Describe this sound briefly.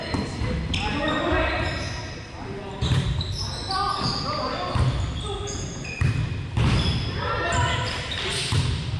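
Volleyball play on a hardwood gym court: repeated sharp smacks of the ball off players' hands and forearms and bounces on the floor, among the players' calls and chatter, echoing in the large hall.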